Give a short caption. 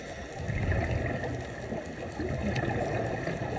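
Scuba diver breathing through a regulator underwater.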